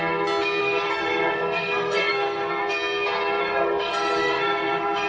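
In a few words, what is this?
bell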